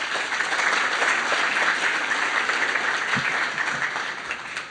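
Audience applauding, a dense patter of many hands that dies away near the end.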